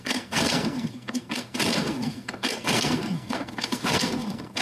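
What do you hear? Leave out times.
Honda EU2000i inverter generator's recoil starter pulled about a dozen times in a row, each pull a quick whirring rush that winds down as the engine cranks over without firing. The engine shows no signs of life, which the mechanic puts down to it being flooded earlier.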